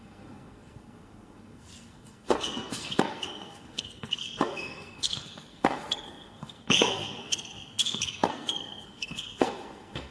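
Tennis rally on an indoor hard court: sharp racket strikes and ball bounces about every half second, starting a little over one and a half seconds in with the serve, each with a short hall echo, and sneaker squeaks on the court between them.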